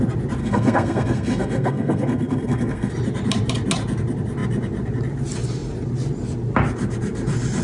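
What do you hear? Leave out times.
Wax crayon scribbling back and forth on paper, colouring in a large area in steady strokes. A few sharp clicks come along the way.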